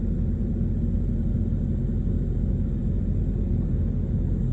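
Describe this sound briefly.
Steady low rumble of outdoor background noise, even throughout, with no distinct events standing out.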